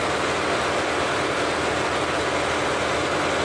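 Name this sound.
embroidery machine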